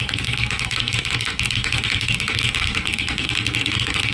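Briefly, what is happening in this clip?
Fast typing on a Martingale custom mechanical keyboard, a top-mount, plateless build with Gateron Summertime linear switches and GMK keycaps.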